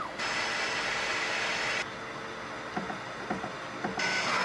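Bambu Lab 3D printer running. A short stepper-motor whine rises and falls at the very start. Then the fans come on at full speed with a rushing hiss that cuts off abruptly about two seconds in. A few light mechanical clicks follow, and the fan rush returns louder near the end.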